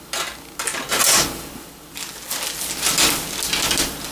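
Clear plastic parts bag crinkling and rustling as a plastic model-kit sprue is handled and drawn out of it, in a run of irregular rustles, the loudest about a second in.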